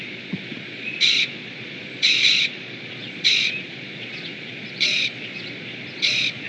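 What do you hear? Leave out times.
Birds calling.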